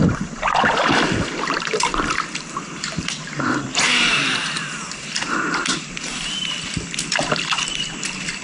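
Water sloshing and trickling against a kayak, with scattered sharp knocks and clicks. The loudest knock comes about six seconds in.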